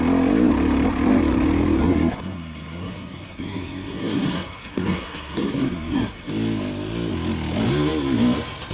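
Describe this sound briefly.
2022 GASGAS EC250 two-stroke dirt bike engine revving in short, rapid blips and bursts while the bike crawls over rocks.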